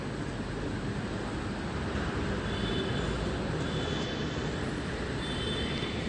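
Steady rumble of a Namma Metro train running through the station, with three brief faint high-pitched tones partway through.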